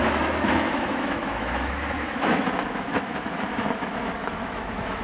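Wind buffeting the microphone: a steady rushing noise with a low rumble in the first half and a few sharp knocks, about a half and two seconds in.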